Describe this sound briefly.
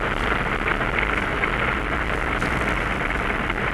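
Light aircraft's piston engine and propeller running steadily at low power as the plane rolls along the runway after landing, heard inside the cockpit as an even drone.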